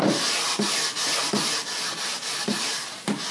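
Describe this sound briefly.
Cloth rag rubbing dark furniture wax into a painted wooden drawer, in back-and-forth strokes along the grain. A few light knocks come between the strokes.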